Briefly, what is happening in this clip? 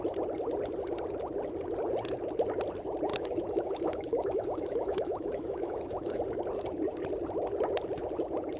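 Steady bubbling, water-like noise with a fine crackle, unchanging throughout: the masking sound of a subliminal track, meant to carry affirmations that are not heard.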